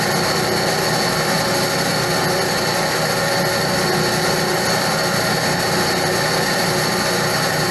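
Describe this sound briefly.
Metal lathe running steadily with a small part spinning in its chuck.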